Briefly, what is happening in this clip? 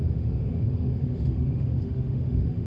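ATR 72 twin-turboprop engines and propellers heard from inside the cabin while the aircraft taxis: a steady drone with a low hum.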